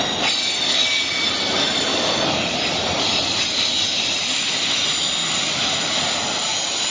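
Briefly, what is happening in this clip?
Autorack cars of a long freight train rolling steadily past on the rails. Thin high squeals from the wheels come and go over the rolling noise.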